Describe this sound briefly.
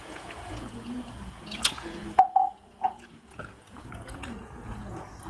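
Close-up eating sounds.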